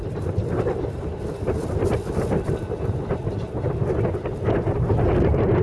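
Blackpool Balloon double-deck electric tram running past along the street tracks, a steady rumble with a few sharp clicks, while wind buffets the microphone.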